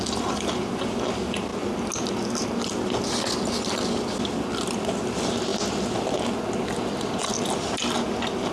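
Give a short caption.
Biting into and chewing a crispy KFC fried chicken drumstick.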